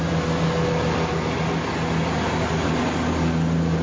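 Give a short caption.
Diesel train running through a station: a steady engine drone over rail noise.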